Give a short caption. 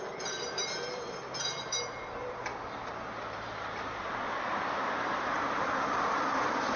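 A level-crossing warning bell (the classic mechanical bell of AŽD 71 crossing signals) ringing in a steady run of repeated strikes.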